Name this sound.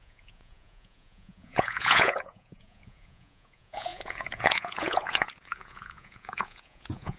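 sea water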